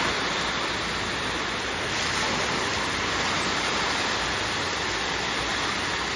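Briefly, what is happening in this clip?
Small sea waves breaking and washing up on a sandy shore.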